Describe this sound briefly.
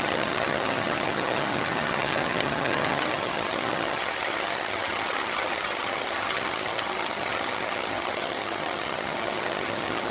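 Steady rushing noise of heavy rain and tyres on a drenched road, heard from inside a Hino Selega HD coach driving through a downpour.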